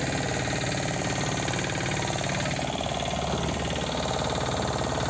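A fishing boat's engine running steadily at idle, with a fast, even beat.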